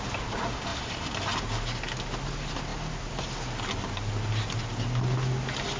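Origami paper rustling and crackling in short, scattered ticks as it is folded and creased by hand, over a low steady hum.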